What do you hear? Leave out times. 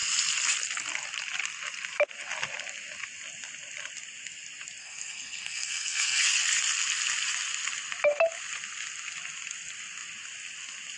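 Paneer cubes frying in hot oil in a pan on a portable gas camping stove.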